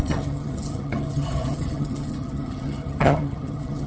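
A spoon stirring cooked sausage and rice in a pot: faint soft scrapes and ticks, with one louder clink a little after three seconds. A low steady hum runs underneath.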